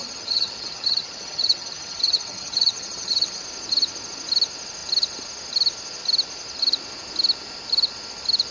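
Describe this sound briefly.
Evening insect chorus: a steady high trill.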